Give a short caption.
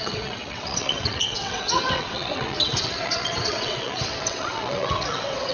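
Basketball dribbling on a hardwood gym floor, irregular sharp thuds, among indistinct shouts and chatter from players and spectators.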